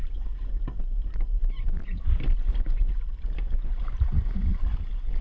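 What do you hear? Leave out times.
Seawater splashing and slapping around a boat's stern as a diver hauls himself out of the water and aboard, with scattered knocks and bumps against the hull and a steady low rumble of wind on the microphone.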